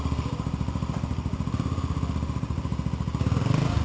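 Motorcycle engine idling with a steady, rapid exhaust beat, swelling louder for a moment near the end.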